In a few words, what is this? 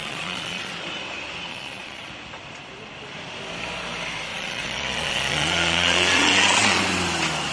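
ambulance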